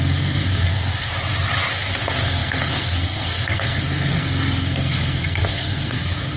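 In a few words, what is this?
frying food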